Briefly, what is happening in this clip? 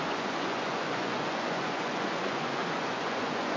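Steady rushing of river water over rocky rapids.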